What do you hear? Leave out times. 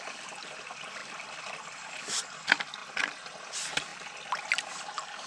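Water splashing and trickling as a gold pan of gravel and clay is swirled and washed in creek water.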